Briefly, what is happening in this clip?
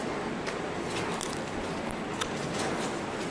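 Handling noise: scattered sharp clicks and soft taps over a steady room hiss.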